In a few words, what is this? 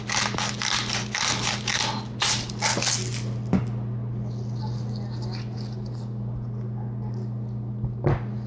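spice grinder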